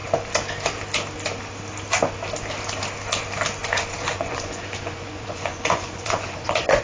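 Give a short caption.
Fork beating egg yolks into a thick mashed pumpkin and potato mixture in a glass bowl.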